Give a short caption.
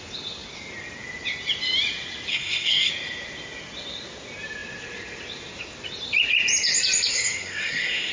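A songbird singing from the woodland edge.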